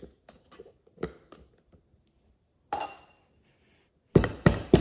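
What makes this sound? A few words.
jar tapping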